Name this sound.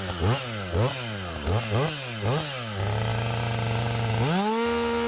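chainsaw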